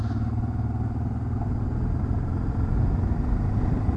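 Honda Transalp 650's V-twin engine running at a steady cruise, a low even hum, with road and wind noise, ridden on a gravel road.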